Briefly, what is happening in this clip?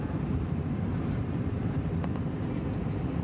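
Steady low drone of engine and airflow noise heard inside the cabin of an Airbus A320 on approach, with a few faint ticks.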